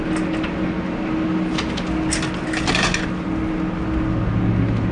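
A steady low hum fills the room, with two brief rustling clatters about two and three seconds in.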